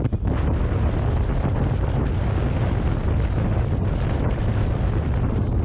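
Wind rushing and buffeting over the microphone of a Yamaha XMAX 250 maxi-scooter at cruising speed, over a steady low drone of engine and road.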